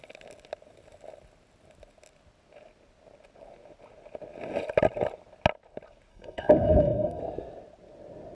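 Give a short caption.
Underwater sound of a riverbed being worked by hand: gurgling water, with sharp knocks and scrapes of rocks and gravel as a boulder is rolled aside.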